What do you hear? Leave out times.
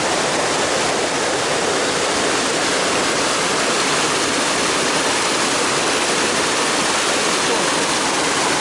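Small stream rushing and splashing over boulders in little cascades, a steady rush of water.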